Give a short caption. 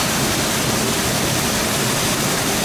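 A steady, even rushing noise that does not change, with no distinct events in it.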